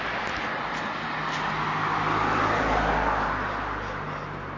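Road traffic on the main road alongside: a car passes, swelling to its loudest about halfway through and then fading.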